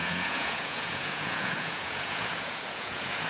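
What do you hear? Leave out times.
Land Rover Discovery 4x4 driving through a flooded stream bed, its engine running under load beneath a steady rush of water splashing around the wheels.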